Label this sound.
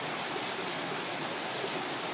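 ambient noise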